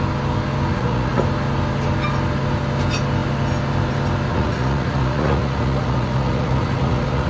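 Steady machine hum, with about half a dozen scattered metal clinks and knocks from a Spicer truck differential's case and gears being handled on a steel bench.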